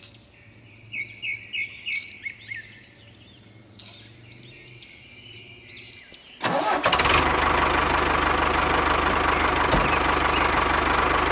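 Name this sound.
motor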